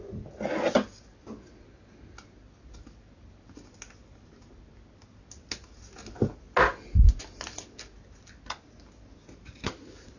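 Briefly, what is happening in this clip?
Trading cards and their packaging being handled: scattered scraping and rustling.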